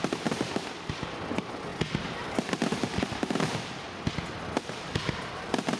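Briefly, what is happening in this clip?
Fireworks display.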